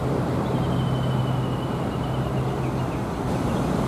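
Outdoor background noise: a steady rumble with a low hum that fades out about three seconds in, and a faint, thin high whistle lasting about two seconds from about half a second in.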